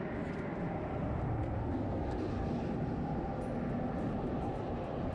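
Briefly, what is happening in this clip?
Steady wind rushing and buffeting on the microphone.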